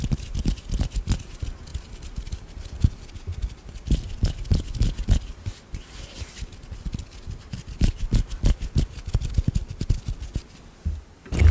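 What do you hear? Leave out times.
Fingers fluttering close to a foam-covered microphone: a dense run of soft, quick taps and brushes.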